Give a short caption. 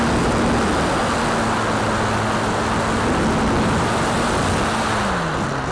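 Multiplex FunCub's electric motor and propeller running in flight, heard from a camera on the plane itself under heavy rushing air noise.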